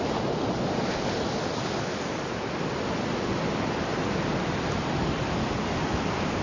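Ocean surf breaking and washing up the sand, a steady loud rush, mixed with wind blowing over the microphone.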